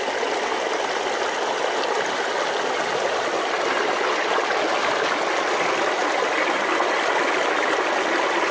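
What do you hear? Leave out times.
Shallow stream rushing and babbling over rocks and stones in a steady, even wash of water noise.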